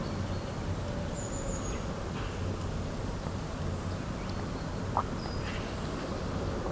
Maintenon, France - Magpies
Birds singing and general ambience in a semi-rural place.
29 December 2015, 11:00